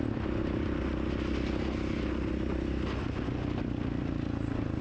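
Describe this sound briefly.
Vehicle engine running steadily while being ridden along a road.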